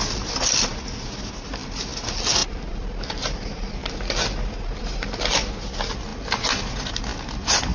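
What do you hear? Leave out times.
Sheets of coloured paper being torn into small pieces by hand: a series of short rips with paper rustling between them.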